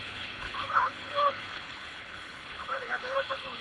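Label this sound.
motorcycle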